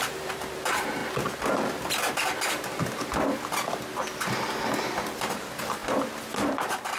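Fists pressing hard on the clear hinged lid of a We R Memory Keepers Precision Press stamping tool, giving irregular clicks and knocks, with a sharper knock near the end.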